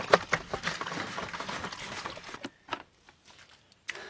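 Hands working inside a plastic bucket: a quick run of plastic knocks, clicks and scrapes that stops about two and a half seconds in, followed by a couple of faint clicks.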